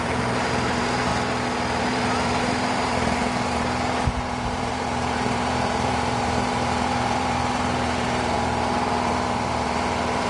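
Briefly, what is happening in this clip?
Heavy engines of demolition-derby school buses running steadily.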